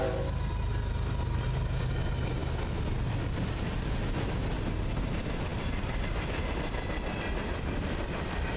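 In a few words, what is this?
freight train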